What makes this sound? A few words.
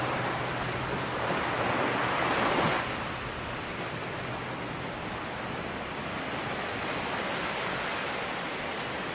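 ambient noise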